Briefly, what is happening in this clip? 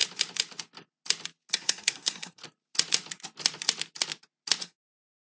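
Manual typewriter typing.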